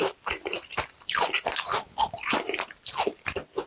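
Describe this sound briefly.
A person chewing glazed Korean honey cookies (mini yakgwa) close to the microphone: dense, quick crunching and chewing clicks, with a few brief pauses.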